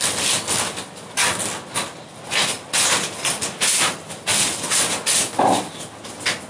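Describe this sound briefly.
Irregular soft clicks, taps and rustles of things being handled on an altar table.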